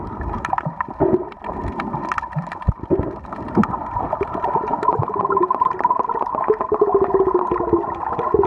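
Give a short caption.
Muffled underwater sound picked up by a camera held under water: constant gurgling and sloshing with many small clicks and knocks.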